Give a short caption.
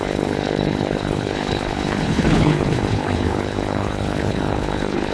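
Small FPV quadcopter in flight: a steady buzzing whine made of several tones that shift up and down in steps, with a few brief swooping surges.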